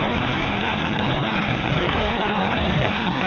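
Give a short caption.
Several four-stroke racing kart engines running hard together in a close pack, heard from a camera mounted on a kart. The sound is loud and steady, and the engine pitch wavers as the karts work through the corners.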